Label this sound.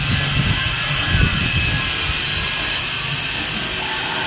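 machine drone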